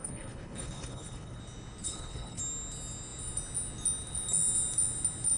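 High-pitched wind chimes tinkling, with scattered strikes whose tones ring on and overlap. They become busier and louder in the second half.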